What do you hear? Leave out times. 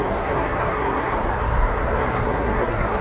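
Airbus A340-600 airliner with four Rolls-Royce Trent 500 engines landing.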